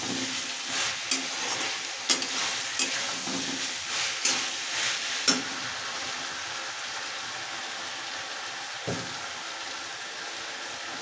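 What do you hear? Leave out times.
Potatoes and peas sizzling in a kadai while a steel spatula stirs them, clicking and scraping against the pan.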